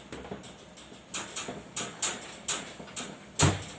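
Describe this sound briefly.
Hands rolling and patting logs of ube pandesal dough on a floured wooden table.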